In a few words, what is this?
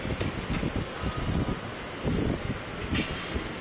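wind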